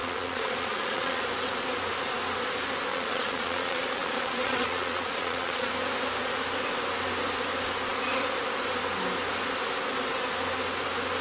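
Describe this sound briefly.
A honeybee swarm buzzing steadily as it flies around and moves into a swarm trap.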